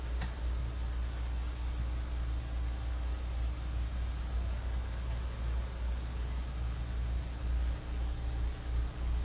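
Steady low hum with an even hiss and a thin steady tone above it: the background noise of a lecture-hall recording. One faint click comes about half a second in.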